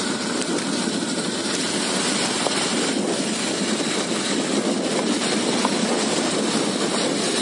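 Steady running noise of a motor vehicle travelling along a dirt road: engine and road noise without pause or change.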